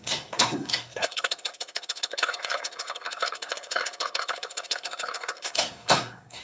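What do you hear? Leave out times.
Rapid metallic clicking and rattling from a lifting chain, hook and ratchet straps being rigged onto a battery module.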